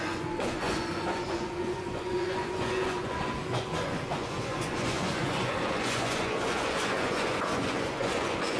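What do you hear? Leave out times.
Tobu 800 series electric train motor car running, heard on board.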